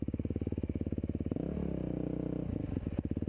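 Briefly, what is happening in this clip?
Husqvarna TE511 single-cylinder four-stroke dirt bike engine running steadily at low revs.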